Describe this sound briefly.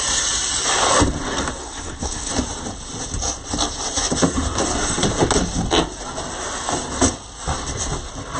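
Large corrugated cardboard shipping box being unfolded from flat and opened out: cardboard scraping, rustling and creasing.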